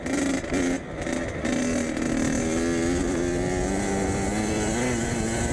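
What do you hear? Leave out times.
Dirt bike engine heard from on board while riding a motocross track, revving up and down in pitch as the rider accelerates and backs off.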